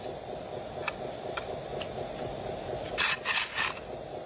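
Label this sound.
RC excavator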